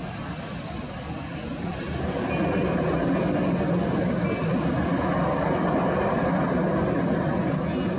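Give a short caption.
An Airbus A330-343's Rolls-Royce Trent 700 jet engines run as the airliner rolls out along the runway just after touchdown.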